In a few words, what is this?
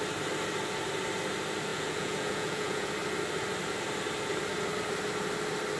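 carpet cleaning machine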